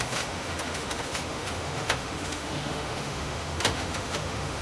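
Keys clicking in the lock of a metal-framed glass door as it is unlocked: a handful of sharp, irregular clicks over a steady background hiss.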